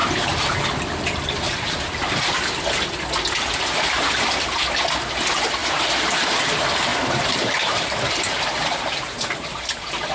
Italia - dentro gli scogli
ho calato, con una cordicella, il mio Zoom H2N, settato su 2 canali surround, negli spazi vuoti tra uno scoglio e l'altro.